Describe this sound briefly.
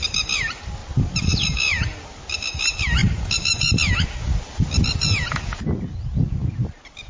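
Red-wattled lapwing calling.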